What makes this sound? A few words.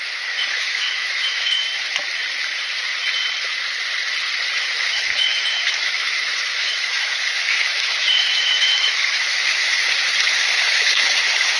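stream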